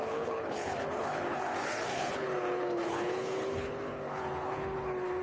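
Two Ford Mustangs doing burnouts, engines held at high revs while the rear tyres spin and squeal. The engine pitch dips about two and a half seconds in, then holds steady.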